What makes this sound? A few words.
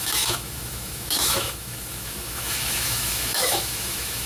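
stir-frying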